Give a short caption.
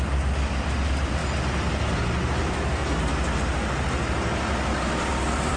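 Heavy diesel trucks passing close by on a busy road, their engines running with a deep steady drone over dense traffic noise.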